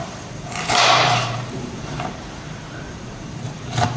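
Kitchen knife cutting through a whole pan-fried cauliflower head on a metal non-stick pan. About a second in there is one sharp clack, with a brief metallic ring, as the blade strikes the pan. Quieter cutting sounds follow, and there are a few lighter clicks near the end.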